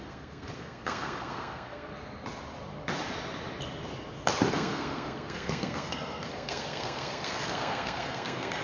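Badminton rackets striking a shuttlecock during a doubles rally: a string of sharp hits at irregular intervals, the loudest about four and a half seconds in.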